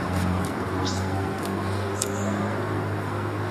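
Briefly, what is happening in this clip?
Outdoor ambience: a low steady hum with small birds chirping now and then in short high tweets.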